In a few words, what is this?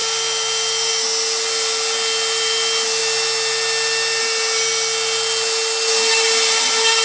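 CNC router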